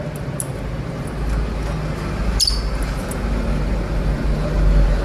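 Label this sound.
lovebird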